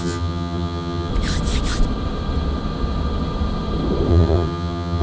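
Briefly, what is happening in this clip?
Metro train and station sound.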